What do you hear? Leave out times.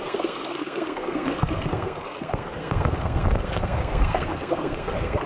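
River water swishing and gurgling around the legs of a knee-deep wading angler.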